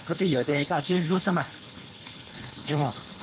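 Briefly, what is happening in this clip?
A steady, high-pitched insect drone that holds one tone throughout, with men's voices talking over it.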